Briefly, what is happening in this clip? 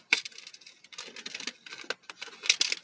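Small metal keychain and key clinking and rattling in the hands while a stuck rubber piece is worked loose from it: irregular light clicks and rustles.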